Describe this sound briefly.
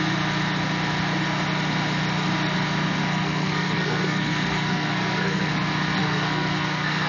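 Portable generator's engine running at a steady hum throughout.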